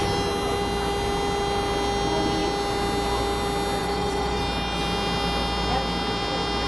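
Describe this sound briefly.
Hawker Siddeley H5 subway car running, heard from inside: a steady rumble and rail noise.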